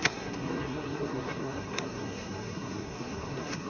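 A flatbed cutting plotter runs with a steady low hum, as from its vacuum hold-down blower. Over it comes one sharp click just after the start, then a few lighter ticks as the cut paperboard is handled and folded.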